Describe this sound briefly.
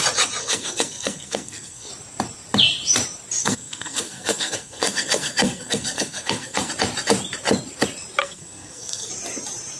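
Knife blade shaving and notching a thin wooden stick.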